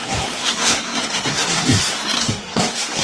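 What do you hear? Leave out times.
Cardboard box and styrofoam packing being handled and pulled apart: a run of short scrapes, rustles and crackles.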